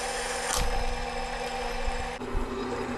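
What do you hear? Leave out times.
Drill press running, its 5/32-inch tap drill cutting through a cast-aluminium motor plate for an M5 thread.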